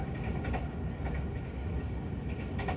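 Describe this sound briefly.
Moving passenger train heard from inside the carriage: a steady low rumble of wheels on the rails, with occasional faint clicks from the track.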